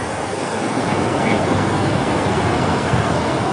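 Ocean surf breaking and washing onto a flat sandy beach: a steady, even wash of waves.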